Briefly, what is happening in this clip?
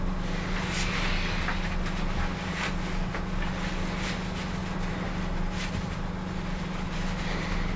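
Necktie being handled and knotted against a shirt collar: soft fabric rustles and a few small clicks over a steady low electrical hum.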